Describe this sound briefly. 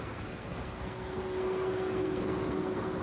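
Fishing boat's engine running steadily under way, a held drone over the rushing of water and wind from the wake.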